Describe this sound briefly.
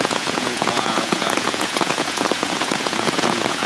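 Heavy rain falling steadily, a dense hiss of countless drops striking the ground, each heard as a fine tick.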